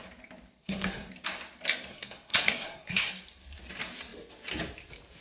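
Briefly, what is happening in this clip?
A run of irregular clicks, knocks and rustles at uneven spacing, with no steady rhythm.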